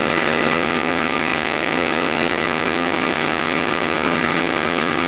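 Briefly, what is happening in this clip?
Container freight train's loaded flat wagons rolling past at steady speed: a continuous rumble of steel wheels on the rails.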